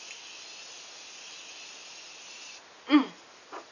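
Morphe Continuous Setting Mist bottle spraying a steady, high hiss of fine mist over the face, stopping abruptly about three seconds in. A brief vocal sound falling in pitch follows.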